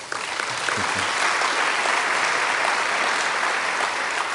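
Audience applauding, building up within the first second and then holding steady.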